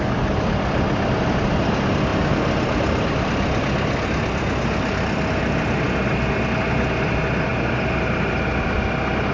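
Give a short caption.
Engines of a slow line of heavy trucks and vehicles running as they pass close by, a steady dense rumble.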